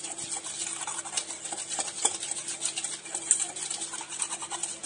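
A metal spoon stirring and mashing a thick spice and gram-flour paste in an enamel bowl, with quick irregular scrapes and clicks against the bowl. A faint steady hum runs underneath.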